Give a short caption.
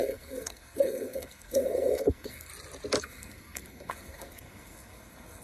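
A plastic squeeze bottle squeezed in short pulses, squirting liquid stove fuel into a small can-type alcohol stove.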